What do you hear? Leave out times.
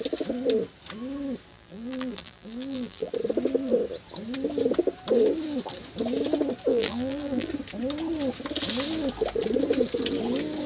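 White-headed domestic pigeons cooing.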